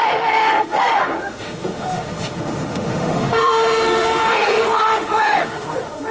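A crowd of picketers shouting and cheering, with a vehicle horn giving one steady honk of about a second, about three and a half seconds in, in answer to their call for support. More cheering follows.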